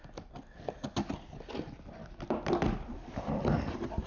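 Cardboard shipping box being pulled open by hand: a busy run of scrapes, clicks and rustles of the cardboard, heaviest in the second half.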